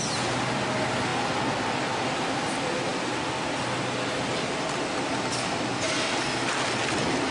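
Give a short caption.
Steady, loud running noise of a PET bottled-water production line's machinery at its film shrink-wrapping packer, with a low hum and short hissing bursts several times.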